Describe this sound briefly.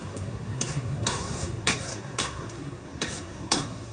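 Metal spatula scraping and clinking against a stainless steel pan as it stirs thick beetroot halwa cooking down in its final stage, over a low steady hum.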